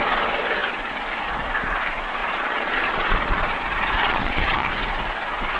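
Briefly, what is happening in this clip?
Peppercorn A1 Pacific steam locomotive 60163 Tornado working up a steep climb at speed with a passenger train. Its exhaust and the coaches running on the rails make a steady noise that grows gradually louder as the train draws nearer.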